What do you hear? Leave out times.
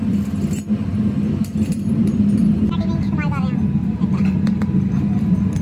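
Loud, steady drone of workshop machinery.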